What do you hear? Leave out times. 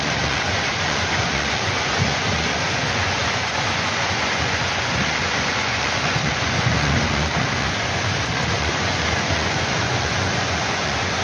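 Heavy downpour: dense, steady rain falling on a wet street, with low rumbles of thunder underneath.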